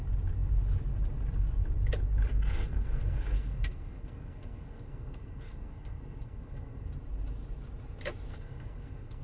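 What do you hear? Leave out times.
Car cabin while driving.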